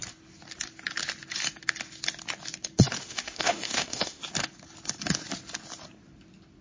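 Cellophane wrapper of a trading-card cello pack being torn open and crinkled: a rapid, uneven crackle with one sharp snap about two and a half seconds in, stopping about five and a half seconds in.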